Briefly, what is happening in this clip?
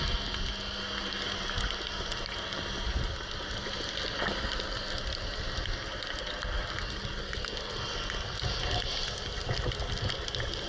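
Underwater sound picked up by a GoPro on a pole: irregular low thumps and rushing as the camera housing moves through the water, with scattered faint clicks and a steady low hum underneath.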